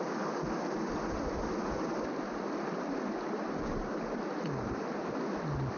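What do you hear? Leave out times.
Shallow creek running over rocks and riffles: a steady rush of water.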